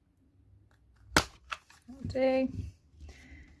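A handheld paper circle punch snapping down through paper: one sharp click about one and a half seconds in, with a few small ticks after it. A short hummed voice sound follows.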